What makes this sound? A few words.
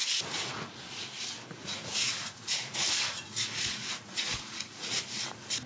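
snow scraping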